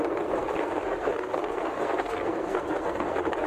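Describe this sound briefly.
Duronto Express passenger train running at speed, heard from an open door or window: a steady rush of wheels on rail with faint clicks scattered through it, mixed with wind buffeting the microphone.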